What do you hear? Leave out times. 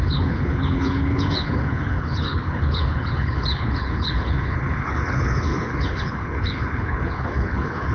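A small bird chirping over and over.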